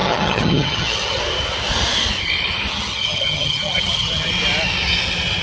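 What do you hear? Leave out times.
Large X-class FPV quadcopter's electric motors and propellers whining in flight, the pitch sweeping up and down as it passes and changes throttle.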